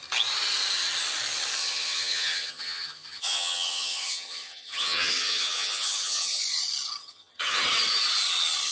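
Metabo angle grinder grinding metal off a hand-held small-engine camshaft. It goes in about five passes, each a second or more long, with brief breaks between them. This is clearance grinding so the cam clears the crank and connecting rod.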